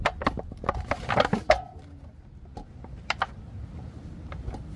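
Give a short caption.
Irregular sharp knocks and taps of food preparation by hand, in two busy spells with a quieter stretch between.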